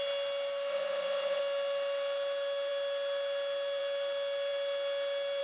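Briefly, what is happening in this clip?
Spindle motor of a home-built CNC router running at a steady high speed with a constant whine while milling hard foam.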